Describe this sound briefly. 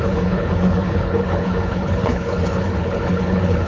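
A steady low mechanical hum.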